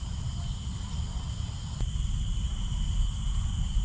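A steady chorus of insects, two unbroken high-pitched trills, over a low, steady rumble.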